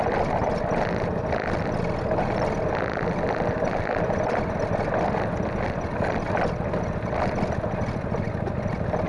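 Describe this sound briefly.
Honda Forza 300 scooter's single-cylinder engine running at low riding speed, picked up close by a handlebar-mounted camera.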